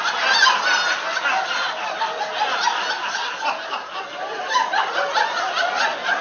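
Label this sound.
audience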